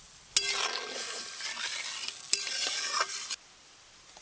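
Hands mixing spice-coated boiled cauliflower florets in a steel bowl: about three seconds of wet rustling and squishing, with two sharp metallic clinks against the bowl, starting and stopping abruptly.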